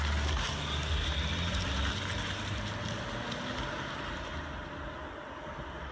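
A Kia Optima sedan pulling away and driving off down the street, its engine and tyre noise fading steadily into the distance.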